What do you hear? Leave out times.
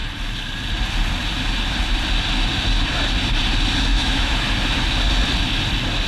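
Snowboard sliding and scraping over groomed snow with wind rushing over the action camera's microphone: a steady rumble and hiss.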